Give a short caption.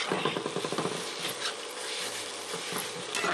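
A spatula stirring and scraping jackfruit curry around a metal kadai over a steady sizzle of frying masala.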